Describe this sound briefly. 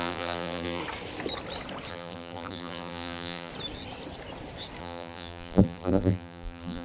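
Small wooden boat being poled through a flooded, weed-choked paddy field: water and plants brushing along the hull, with a few sharp knocks.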